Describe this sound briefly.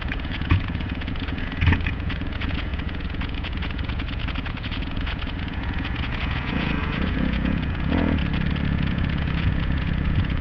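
2007 Kawasaki KX250F's four-stroke single-cylinder engine running as the dirt bike rides a rough forest trail, heard from a helmet camera. There is a steady rush of wind and frequent short knocks and rattles from the bumpy ground.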